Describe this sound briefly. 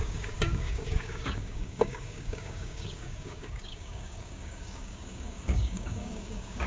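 Food sizzling as it fries in an aluminium pot, with a steady high hiss.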